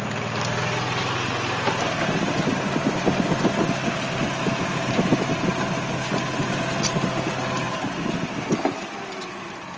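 Golf cart driving over turf: a steady low motor hum with the body rattling over the bumps, the hum cutting off about seven and a half seconds in as the cart stops.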